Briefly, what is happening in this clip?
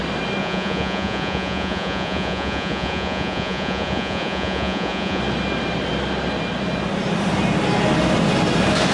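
Jet aircraft engine noise on an airfield.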